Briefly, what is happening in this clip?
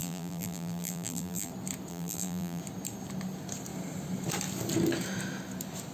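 Rolled honeycomb wax-sheet candles handled: faint scattered clicks and taps as they are picked up and gathered against each other.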